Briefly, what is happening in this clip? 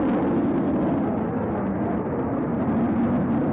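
Twin jet engines of a Sukhoi Flanker-family fighter, a loud, steady jet noise as it flies display manoeuvres overhead.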